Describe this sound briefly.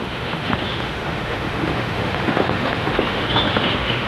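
Light footsteps of people walking away, with a few brief high bird chirps over a steady hiss.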